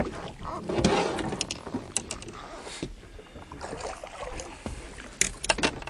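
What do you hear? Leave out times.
Water splashing and scattered knocks and clatters against the boat's side as a hooked striped bass is grabbed by hand and hauled aboard.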